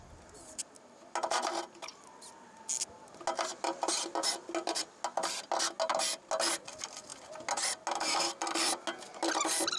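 Ryobi cordless power driver running in repeated short bursts, starting about a second in, backing out the gas tank's mounting bolts.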